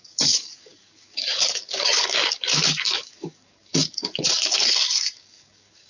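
Thin clear plastic film crinkling and rustling as hands smooth it down and lift it, in three stretches of a second or so with short pauses between.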